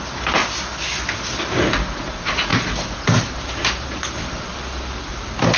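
A few scattered light knocks and clicks from things handled at a desk, the loudest about two and a half seconds in, with a quick double knock near the end.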